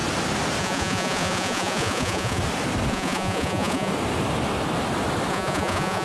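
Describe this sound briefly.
Ocean surf breaking on a sandy beach.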